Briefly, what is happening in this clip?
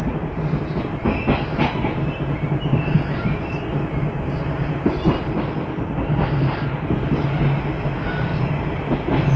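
Passenger train running, heard from inside the carriage: a steady low hum with the wheels clicking over the rails now and then.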